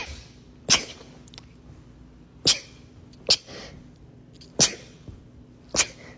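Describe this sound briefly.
Two women sneezing in rapid succession.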